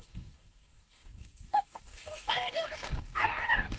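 Puppy whining and yelping in high, wavering cries that grow louder and more frequent over the last two seconds.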